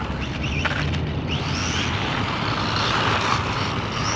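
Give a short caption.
Brushless electric motor (Hobbywing 2435, 4500 KV) of a small RC monster truck running on a 3S battery, whining up in several short rising sweeps as it accelerates, over a steady rushing hiss.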